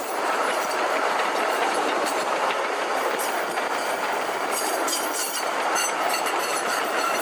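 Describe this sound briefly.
Sugar cane train running on narrow-gauge cane railway track: a steady running noise of the wheels on the rails, with occasional clicks.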